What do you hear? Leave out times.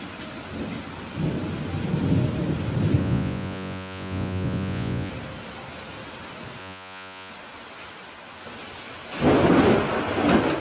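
Thunderstorm: a steady hiss of rain.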